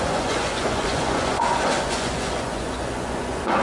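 Steady background noise of a city neighbourhood heard through an open window, with two sharp knocks, one about one and a half seconds in and another near the end.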